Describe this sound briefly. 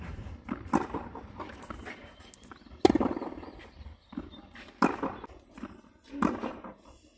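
Tennis balls struck back and forth by rackets in a rally on a clay court.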